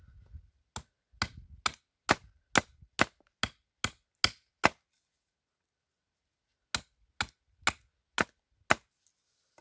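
Axe chopping wood to shape a wooden mallet. A run of about ten sharp, even blows a little under half a second apart, a pause of about two seconds, then five more blows.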